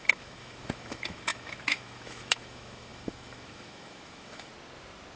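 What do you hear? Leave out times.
Scattered sharp metal clicks and knocks as a piston, ring compressor and tools are handled on a bare engine block.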